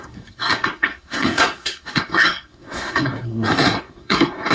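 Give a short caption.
Steel tire irons and a flat bar clanking and scraping against a steel wheel rim as a tire bead is pried off by hand: an irregular run of metal knocks and scrapes.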